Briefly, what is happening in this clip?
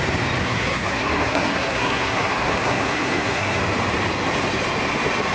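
Florida East Coast freight cars rolling past close by: a steady rumble and clatter of steel wheels on the rails that goes on without a break.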